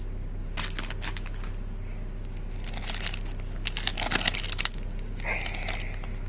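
Foil wrapper of a Panini Prizm football card pack crinkling in several short bursts as it is handled.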